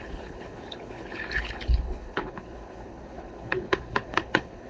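Wooden spoon stirring a pot of thick spinach soup, a faint wet sloshing, with one sharp tap a little past halfway and a quick run of sharp taps about four seconds in.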